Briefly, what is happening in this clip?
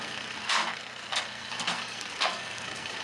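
Compact farm tractor engine idling steadily.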